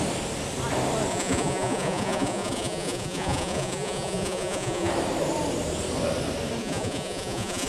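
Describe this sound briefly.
High-pitched whine of 1/12-scale electric RC pan cars, rising and falling in pitch as they accelerate and brake around the track in a large sports hall.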